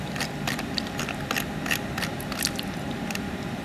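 Light, irregular clicks and taps of a laptop keyboard and mouse, about a dozen spread over a few seconds, over a steady hum.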